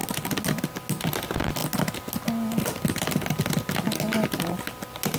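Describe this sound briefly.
Typing on a laptop keyboard.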